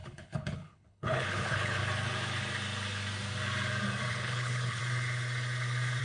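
Stick blender switching on about a second in and running steadily with a low hum, blending cold-process soap oils and lye solution toward emulsion.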